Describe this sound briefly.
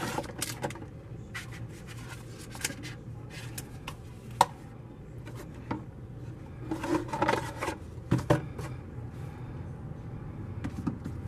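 Hands peeling a tape seal off a small cardboard retail box and opening it, with crinkling, scraping and rustling of cardboard and paper and scattered sharp clicks.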